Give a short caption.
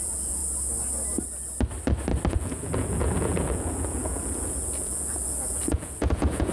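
Underwater starmine fireworks bursting at the water's surface.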